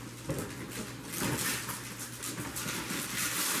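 Gift wrap and tissue paper rustling and crinkling as a present is unwrapped. There are bursts of crackling, the loudest just before the end.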